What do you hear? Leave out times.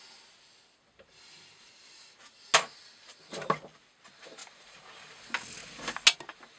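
Scattered knocks, clicks and rubbing from hands working a bench-mounted rope-cutting test rig: emptying the tray of cut rope pieces, feeding a new length of rope through the guide and setting the heavy weight disc on the knife holder.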